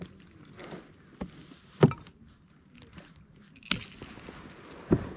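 A few sharp clicks and knocks over a quiet background, the loudest about two seconds in and two more near four and five seconds, from pliers and a tangle of snagged lures and fishing line being handled.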